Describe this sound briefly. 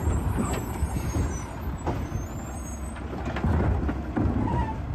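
Mack split-body automated side-loader garbage truck running.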